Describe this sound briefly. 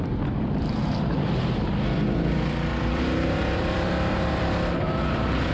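Ford figure-8 race car's engine heard loud from inside the cockpit on track, its pitch rising and falling with the throttle.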